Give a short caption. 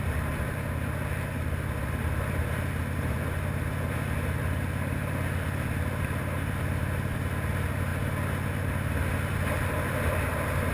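Harley-Davidson FXRDI motorcycle's V-twin engine running steadily under way, with a low, pulsing exhaust note and road and wind noise.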